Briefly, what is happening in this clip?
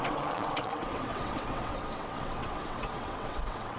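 Live-steam garden-scale locomotive running along the track with its train, wheels running over the rails.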